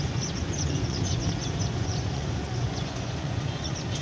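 Small birds chirping in quick short notes, thickest in the first second or so, over a steady low rumble.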